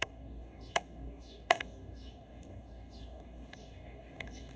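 A metal spoon tapping and cracking the hard caramelized sugar crust of a crème brûlée, three sharp cracks in the first two seconds. Repeated high chirps sound in the background throughout.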